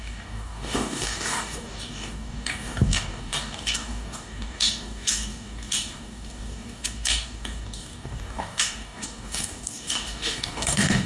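Close-up eating sounds: irregular sharp clicks and taps of chopsticks against a glass dipping bowl, mixed with wet chewing of sea-snail (conch) meat.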